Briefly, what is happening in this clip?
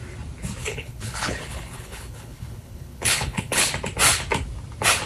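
Hand-pumped trigger spray bottle spraying a paper towel: faint room tone.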